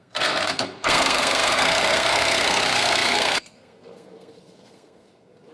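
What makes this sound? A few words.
impact wrench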